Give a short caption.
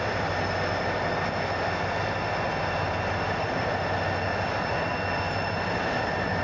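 Southern Pacific and Cotton Belt diesel locomotives rolling slowly past, their engines running with a steady rumble. Thin, steady high-pitched tones sit over the rumble.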